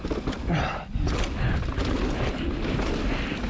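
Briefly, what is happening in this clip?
Mountain bike descending a rough, rocky trail at speed: a constant rumble of wind on the microphone and tyres on the ground, broken by repeated thuds and rattles as the bike hits bumps and landings.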